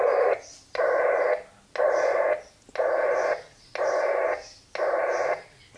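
Radiosonde telemetry received through an FM transceiver tuned to about 402 MHz: a buzzing data burst about half a second long, repeating once a second.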